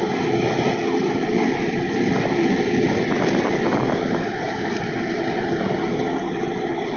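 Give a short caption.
Steady rushing noise of wheels rolling along an asphalt road, mixed with wind on the microphone.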